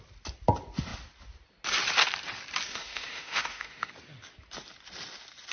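Footsteps and rustling on the forest floor, with a couple of sharp knocks in the first second. The background changes abruptly about two seconds in.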